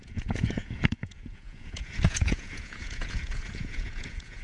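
A mountain bike riding down a leaf-covered forest dirt trail: the tyres rumble over the ground and the bike rattles and clatters with irregular knocks over the bumps, with wind rumble on the camera microphone.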